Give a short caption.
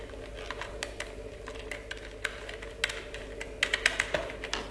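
Irregular plastic clicks and taps as hands handle a Dyson ball vacuum and turn the locking dial on its ball shell to release it.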